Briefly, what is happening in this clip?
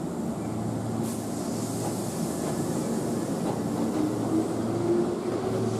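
Kintetsu 12410-series limited express electric train pulling out of a station. Its traction motors give a whine that rises steadily in pitch as it gathers speed.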